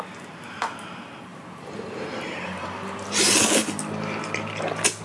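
One loud slurp of Chapagetti black-bean instant noodles sucked in from chopsticks about three seconds in, followed by chewing. A few small clicks come before it.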